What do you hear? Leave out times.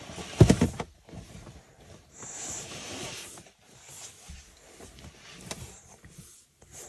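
A baby breastfeeding, with quiet sucking, swallowing and breathing through the nose.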